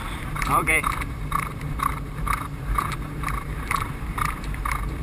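A racehorse's hoofbeats on the dirt track in an even rhythm of about two a second, heard close up from the rider's helmet over a low wind rumble.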